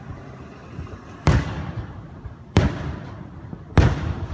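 Aerial firework shells bursting: three sharp booms about a second and a quarter apart, each trailing off in a fading rumble.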